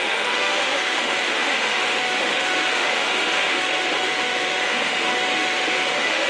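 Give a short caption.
Milling machine spindle starting up and running while an end mill cuts a pocket into a metal tool-holder block.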